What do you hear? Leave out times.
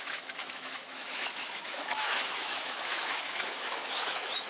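Dry leaf litter crackling and rustling as long-tailed macaques move and pick at things in it, with short high chirps now and then.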